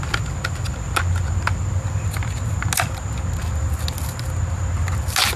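Hot Wheels blister pack of card and plastic being torn open by hand: scattered small clicks and crinkles, with a louder crackle about two and a half seconds in and the loudest burst of crackling near the end.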